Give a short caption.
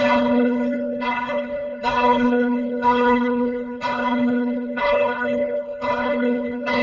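Swinging church bells starting to ring.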